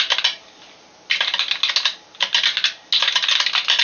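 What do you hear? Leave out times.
Typing on a Roccat Vulcan TKL Pro low-profile keyboard with Titan optical linear switches.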